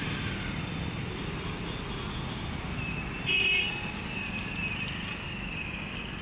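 Road traffic with motorcycles and small motor vehicles running past, and a short horn beep about three seconds in.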